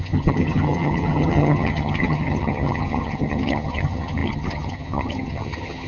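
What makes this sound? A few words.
scuba bubbles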